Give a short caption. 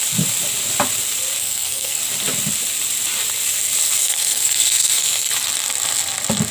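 Water spinach stir-frying in a hot pan with a steady sizzle.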